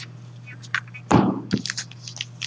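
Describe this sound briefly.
Hockey card packs being torn open and handled.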